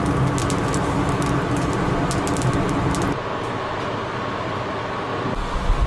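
Charcoal crackling under köfte skewers on a charcoal grill, with many short snaps over a steady kitchen machine hum. A little over three seconds in the crackling stops and the hum goes on, with a few low thumps near the end.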